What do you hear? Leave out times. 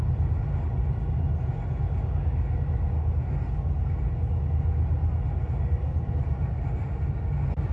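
Dubai Metro train running at speed on elevated track, heard from inside the car: a steady low rumble with a faint whine above it.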